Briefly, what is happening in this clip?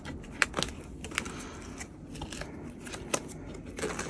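Clear plastic binder pocket pages crinkling faintly as sleeved photocards are slid into their pockets, with a few light clicks along the way.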